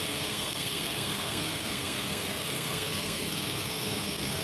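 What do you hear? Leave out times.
Airbus A350-900's Rolls-Royce Trent XWB jet engines running at idle as the airliner taxis in: a steady, loud whine and rush.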